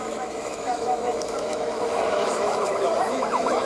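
Indistinct talking from several people at once, with vehicle noise underneath.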